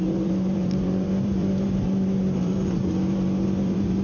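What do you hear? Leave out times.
Car engine heard from inside the cabin over steady tyre and road noise, holding an even note for most of the stretch.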